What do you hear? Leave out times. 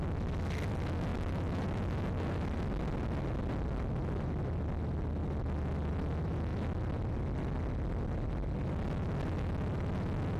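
Yamaha XVS1300's V-twin engine running steadily under way, as heard from the moving motorcycle, with a loud rushing of wind over the microphone.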